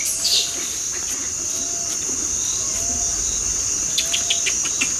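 Insects keeping up a steady high drone, with a short low bird call repeating about once a second and a few quick clicks about four seconds in.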